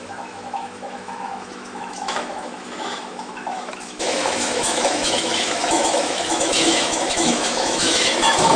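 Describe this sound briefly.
Stir-frying noodles in a wok: a metal spatula scraping and tapping against the wok, with scattered sharp knocks over a steady hum.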